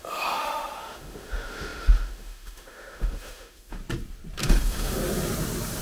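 Sliding glass patio door being pushed open along its track. Its rolling rumble comes about four seconds in, loudest at first and then trailing off. It follows a few knocks and rasps of handling.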